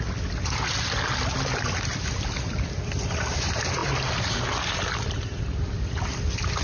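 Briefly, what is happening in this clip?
Wind rumbling steadily on the microphone, with irregular rustling of water hyacinth leaves and sloshing of hands groping through shallow, muddy pond water.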